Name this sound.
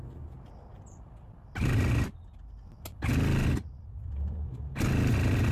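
jet ski engine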